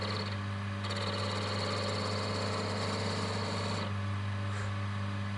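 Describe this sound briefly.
Wood lathe running with a steady low hum while a skew chisel cuts a spinning wooden chess piece.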